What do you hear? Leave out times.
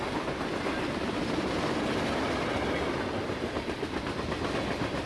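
Freight train passing close by.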